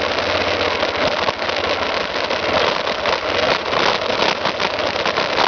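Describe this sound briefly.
Single-cylinder motorcycle engine running steadily at low trail speed.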